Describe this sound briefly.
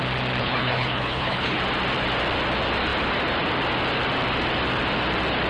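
Loud, steady rushing drone of an electric RC glider in flight, picked up by its onboard camera.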